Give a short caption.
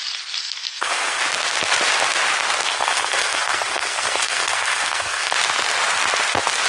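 Opening of a lo-fi track.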